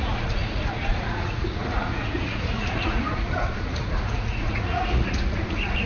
Square in front of the station, Rainy Day, Selling ice cream sounds, The traffic sounds, Binaural recordings, Zoom H4n+ Soundman OKM II